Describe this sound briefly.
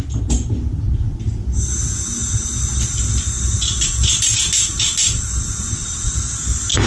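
Hose-fed soldering torch with a small number-three tip.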